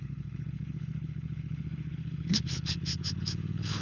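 Triumph Speed Twin 1200's parallel-twin engine with Vance & Hines exhausts ticking over steadily at low revs. A little over halfway there is a quick run of about six sharp clicks, and near the end a short rush of noise.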